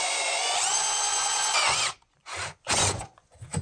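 Cordless drill boring a hole through steel plate, its motor whine stepping up in pitch about a second in and winding down about two seconds in. A few short knocks and clunks follow.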